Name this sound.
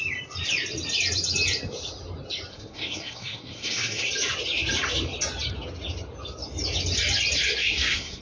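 bird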